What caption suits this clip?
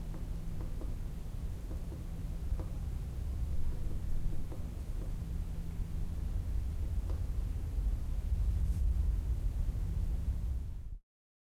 Quiet Ambience (near forest area)
Recorded somewhere in Krippen, Germany - the surrounding area was very quiet and full of trees. Sometimes you can hear a bird chirping and something that seems like somebody doing some wood related activity.
quiet, field-recording, ambience